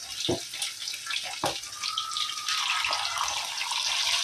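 Masala-coated Indian mackerel (bangda) shallow-frying in hot oil, a steady sizzle with crackling and two sharp pops in the first couple of seconds. About three seconds in the sizzle gets louder as another fish is laid into the oil.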